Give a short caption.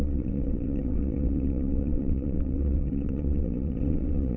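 Steady low rumble of wind and road noise on a bicycle-mounted camera's microphone while riding along with a group of cyclists.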